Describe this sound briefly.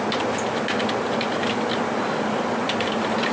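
Typing on a computer keyboard.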